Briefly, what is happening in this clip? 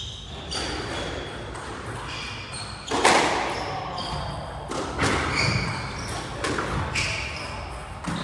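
Squash rally: the ball cracks off rackets and the court walls in irregular sharp hits, with short high squeaks of court shoes on the wooden floor.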